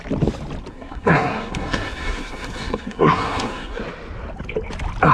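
Water lapping against a kayak hull while a heavy conventional fishing reel is cranked against a fighting fish, with three louder rushes of sound about two seconds apart.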